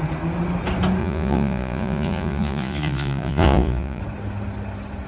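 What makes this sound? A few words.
garbage truck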